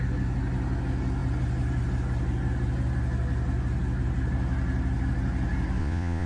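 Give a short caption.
A large motor yacht's engines running steadily at low revs while it manoeuvres, giving an even, low hum.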